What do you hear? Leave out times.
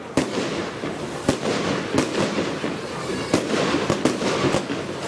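150-shot Category II firework compound cake firing.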